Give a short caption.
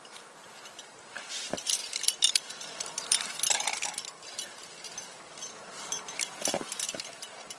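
Climbing rack of carabiners and cams clinking and jangling irregularly on a climber's harness as he moves up a rock crack, with a few louder knocks along the way.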